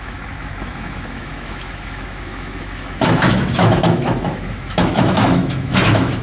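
Large oak logs sliding off a raised steel dump-truck bed and crashing onto the ground, in several loud bursts with a short lull between them, starting about two and a half seconds in after a low steady hum.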